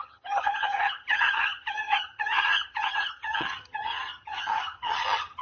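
Beagle squealing in a quick run of short high-pitched yelps, about two a second, squeaking like a dog toy after jumping out of a towel and falling to the ground.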